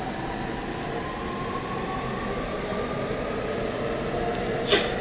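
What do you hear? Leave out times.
Seoul Metro Line 4 subway train accelerating: a steady rumble with the traction motors' whine rising slowly in several tones as it picks up speed.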